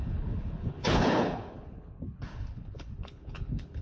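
A single shot from a Black Creek Labs Bison MRX .223 rifle about a second in, echoing and fading over about a second. It is followed by a run of light metallic clicks as the rifle's action is handled.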